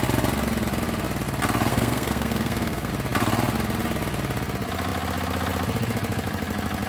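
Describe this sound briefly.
A walk-behind tractor's single-cylinder engine running.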